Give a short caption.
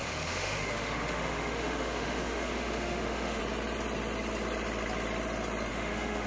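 Tractor diesel engine running steadily under load while pushing soil with a front dozer blade.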